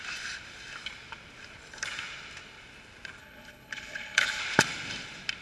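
Hockey skate blades scraping the ice in three rasping strokes, with light clicks of sticks. A sharp knock about four and a half seconds in is the loudest sound.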